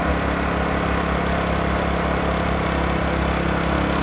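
Motorcycle engine running steadily at an even speed, its raised rear wheel turning a pulley that drives a borewell water pump.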